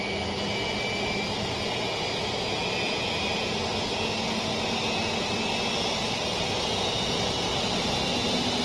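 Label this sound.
jet engine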